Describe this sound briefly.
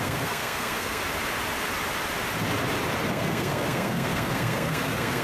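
Steady heavy rain with rolling thunder.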